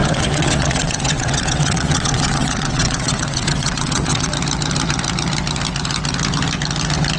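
Hot rod sedan's engine running with long side-exit headers as the car drives slowly past, a steady low drone with rapid exhaust pulses.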